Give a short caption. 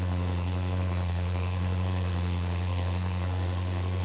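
OS FT 120 Gemini four-stroke flat-twin model aircraft engine running steadily at high speed with its propeller turning, on its first run.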